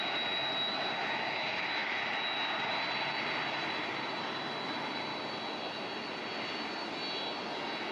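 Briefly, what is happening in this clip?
Jet engines of a Boeing 767-200 freighter running at low power as it slows and taxis off the runway after a rejected takeoff: a steady jet rumble.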